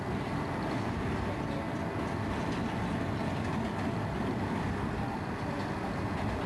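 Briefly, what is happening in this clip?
Spinning fairground ride running.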